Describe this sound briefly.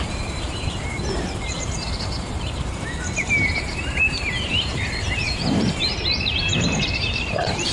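Outdoor ambience of many birds calling in a continuous chorus over a steady background hiss, with scattered short knocks and clicks.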